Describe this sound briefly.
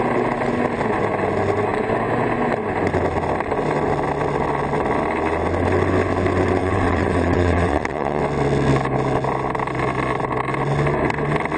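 1979 Kawasaki Invader 440 snowmobile's two-stroke engine running under way. Its pitch shifts with the throttle.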